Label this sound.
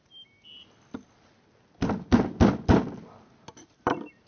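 knock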